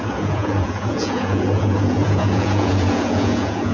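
A steady low mechanical hum over a constant noisy background, with a faint click about a second in.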